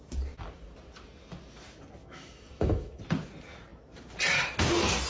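Thumps and knocks from a door being handled and shoes being kicked off onto a carpeted floor, with a louder clattering crash near the end.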